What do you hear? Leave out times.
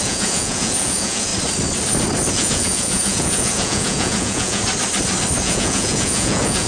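Steam-hauled excursion train's carriage wheels clattering over the rail joints, loud and steady, with high-pitched wheel squeal coming and going.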